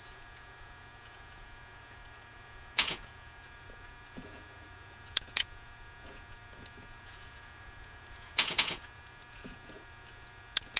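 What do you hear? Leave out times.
Computer mouse clicks and keyboard keystrokes.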